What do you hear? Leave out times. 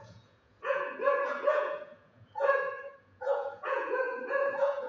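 A dog barking repeatedly and insistently.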